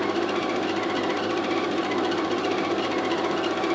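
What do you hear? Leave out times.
Film projector running: a steady, even mechanical clatter from the film transport.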